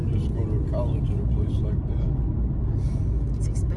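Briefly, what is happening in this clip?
Steady low rumble of a car driving along a road, heard from inside the cabin.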